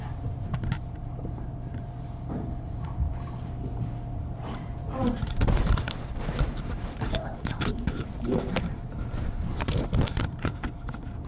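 Clatter of knocks and rustling close to the microphone as something brushes past the camera, in bunches from about halfway through, over a steady low electrical hum.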